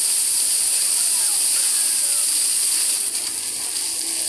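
Floor-level fountain jets spraying and splashing onto wet paving: a steady high hiss of water that eases a little about three seconds in as fewer jets run. Faint voices of people around it underneath.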